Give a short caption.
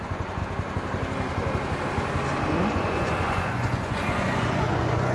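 Road traffic passing: motorcycles and cars go by one after another over a steady low engine hum.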